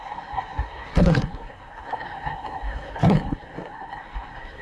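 Water splashing twice, about two seconds apart, over a steady sound of moving water.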